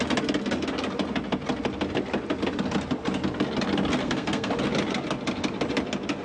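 Log flume boat being carried up the lift hill on its conveyor: a rapid, irregular clatter of clicks and knocks over a steady mechanical drone, thinning out near the end as the boat tops the lift.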